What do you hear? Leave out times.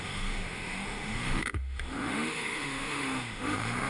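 Off-road motorcycle engine revving up and down over and over as it is ridden over rough ground.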